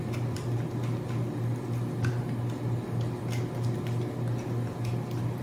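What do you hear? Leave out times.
Scattered small clicks and taps as a screwdriver and wire ends work the screw terminals of a contactor, over a steady low hum.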